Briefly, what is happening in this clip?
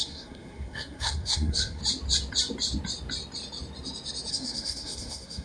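Wooden pencil scratching on paper as lines are drawn.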